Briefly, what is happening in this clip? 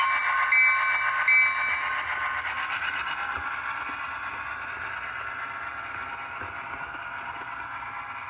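HO scale F7 diesel locomotive model's sound decoder playing a diesel engine sound through its small on-board speaker.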